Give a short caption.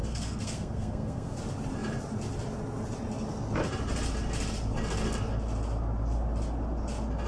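City bus pulling away from a stop.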